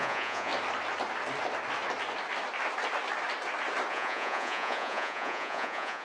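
Theatre audience applauding at a curtain call: many hands clapping at once in a steady, dense applause.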